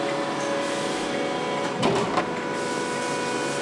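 Heated plywood-forming press running with a steady machine hum of several held tones as the press opens after heating. A few sharp knocks come about two seconds in.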